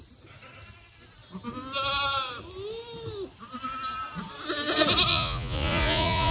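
Herd of meat goats bleating: several separate calls one after another, starting about one and a half seconds in and getting louder toward the end.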